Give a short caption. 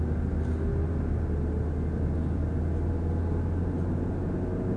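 Car driving at highway speed, heard from inside: a steady low drone of engine and tyre noise.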